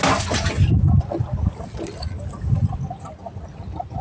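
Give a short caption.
Sea water lapping and slapping against the hull of a small boat in irregular low thuds.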